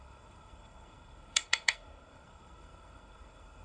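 Three quick, sharp clicks about a sixth of a second apart, from a makeup brush and plastic eyeshadow compact being handled as the brush picks up shadow from the quad.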